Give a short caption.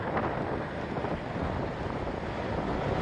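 Wind rushing over the microphone of a phone filming from a moving car, over the steady noise of driving on the road.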